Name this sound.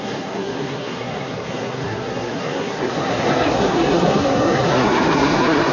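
surf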